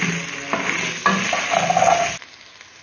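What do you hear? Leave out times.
Ground meat, sausage slices and carrots sizzling in a pressure-cooker pot as they are stirred with a wooden spoon.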